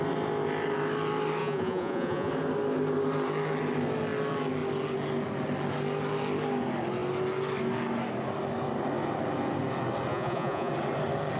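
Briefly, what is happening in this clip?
Traditional non-winged sprint cars racing at speed, several engines running hard at once. The engine pitch repeatedly sags and climbs as the cars lift for the turns and power down the straights.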